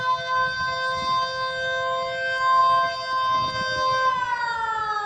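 Outdoor civil defense warning siren sounding a steady, multi-pitched tone; about four seconds in, its pitch starts to slide down.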